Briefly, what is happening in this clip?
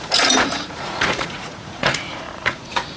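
Hand-tool work on a motorcycle's steering head: a run of sharp metal clicks and knocks with scraping in between.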